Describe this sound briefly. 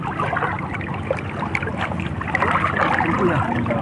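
Shallow seawater splashing and sloshing around men wading and handling a weighted fishing net, with wind on the microphone and a steady low hum underneath. Sharp knocks come now and then.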